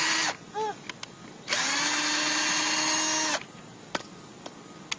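Cordless drill boring screw holes into a wooden AK buttstock, held freehand. The motor runs steadily and stops about half a second in, then runs again for about two seconds and stops, with a few light clicks in the pauses.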